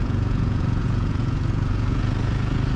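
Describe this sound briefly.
KTM 520 dirt bike's single-cylinder four-stroke engine running steadily while under way, under a constant rushing noise.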